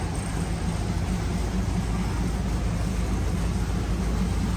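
Diesel railcar train running, a steady low engine-and-rail drone.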